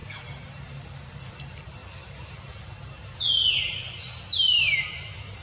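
Baby macaque crying: three loud, high-pitched calls, each falling in pitch over about half a second, starting about two and a half seconds in, over a steady low rumble.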